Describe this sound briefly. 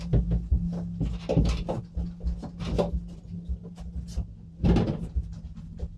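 Large pine workbench frame being handled and tipped down onto its casters on a wooden floor: scattered wooden knocks and scrapes.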